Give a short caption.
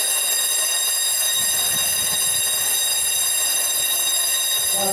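Loud, steady, high-pitched alarm tone held at one pitch throughout.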